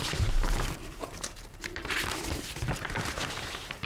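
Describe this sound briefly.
A picture book's paper page being turned by hand.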